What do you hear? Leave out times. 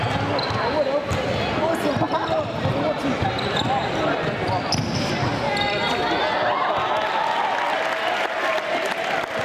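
Footfalls and sneaker squeaks of players running on a hardwood gym floor, under steady shouting and chatter from players and spectators in a large sports hall.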